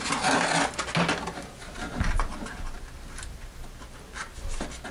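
Handling noise from a foam RC airplane being turned over and set down on a workbench: rustling and scraping with a few sharp clicks, busiest in the first two seconds, then fainter scattered ticks.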